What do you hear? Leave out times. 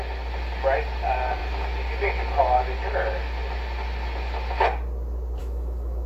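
A man's voice received over a 2-meter FM simplex link and heard through the transceiver's speaker. It sounds thin.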